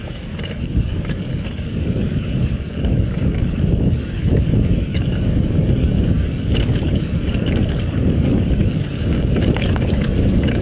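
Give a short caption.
Wind buffeting the microphone and tyres running over a dirt trail on a mountain-bike descent, with frequent small rattles and clicks from the bike over the bumps.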